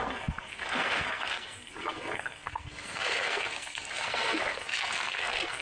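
River water splashing and sloshing in swells every second or two, with small knocks and drips mixed in: someone wading through a river.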